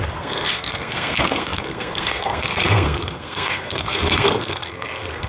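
Rope-climbing gear clicking and rattling as a climber ascends a rope: metal ascender cams and carabiners knocking at an irregular pace over a faint background hiss.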